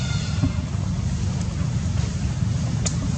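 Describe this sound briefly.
Steady low rumbling background noise.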